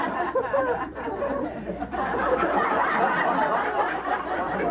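Audience laughing hard.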